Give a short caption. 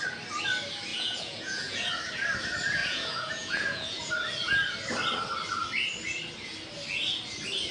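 A chorus of caged birds chirping and squawking, with many short high calls overlapping without a break.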